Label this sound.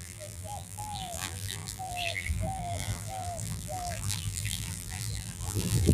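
fishing net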